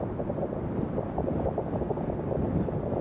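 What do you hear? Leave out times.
Steady road noise of a car driving: an even low hiss of tyres and engine with some wind, with no distinct events.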